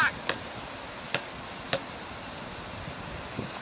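A basketball bouncing on an outdoor hard court: three sharp bounces a little under a second apart in the first two seconds, and a fainter one near the end. A short high-pitched call at the very start is the loudest sound.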